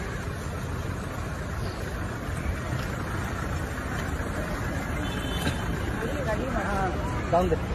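Steady city street noise with traffic, and a few voices coming in near the end.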